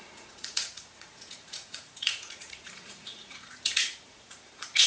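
Eggs being cracked and emptied into a glass bowl: a few sharp, scattered cracks and taps, the loudest near the end.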